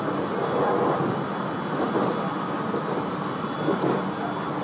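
Aoimori Railway 701 series electric train running, heard from inside the car: a steady rumble of wheels on rail with a faint high whine. One sharp knock comes about four seconds in.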